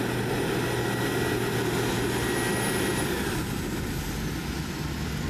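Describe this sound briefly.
Heavy dump truck's diesel engine running steadily, a low constant drone.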